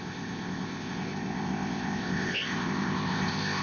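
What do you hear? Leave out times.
A steady high hiss with a thin high whine.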